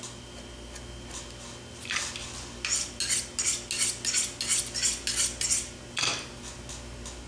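Quick run of short clicks and scrapes from a hand tool worked on a deer cape, about four a second for a few seconds, then one sharper click, over a steady low hum.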